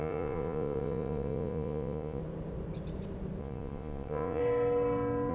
On the center of Copenhagen, distant sound of the bells, ringing 9AM. The courthouse walls make a curious reverberation.
18 April, 09:00